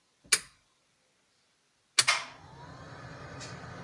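A New Holland T6010 tractor's ignition being switched on: a single click about half a second in, then about two seconds in a sharp onset as the cab electrics come on, followed by a steady low hum.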